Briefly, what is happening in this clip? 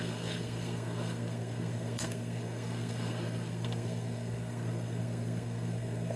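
Steady low mechanical hum.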